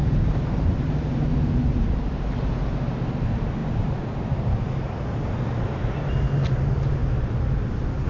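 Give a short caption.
A steady low mechanical hum at one constant pitch over a low rumble.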